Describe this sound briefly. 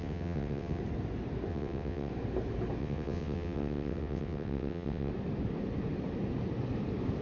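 Automatic tunnel car wash heard from inside the car's cabin: water spray and soft-cloth brushes scrubbing the windshield and body, muffled through the glass, over a steady low hum.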